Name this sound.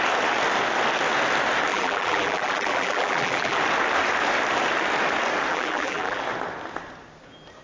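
audience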